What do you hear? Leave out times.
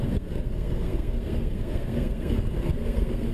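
Renaultsport Clio Cup 200 race car's four-cylinder engine running hard at high revs, heard from inside the cabin over heavy road and wind rumble.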